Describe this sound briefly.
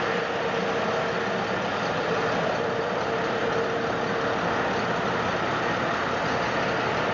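Ford F-750 bucket truck's engine running steadily with the PTO driving the boom hydraulics, a constant drone with a few held tones that shift in pitch now and then.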